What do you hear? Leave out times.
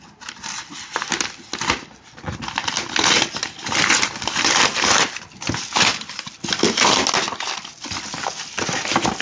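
A brown-paper mailing package torn open by hand.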